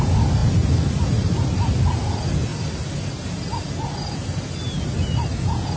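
Wild outdoor ambience: short chirping animal calls repeating at irregular intervals, a faint high insect trill and a couple of brief falling whistles, over a low rumble.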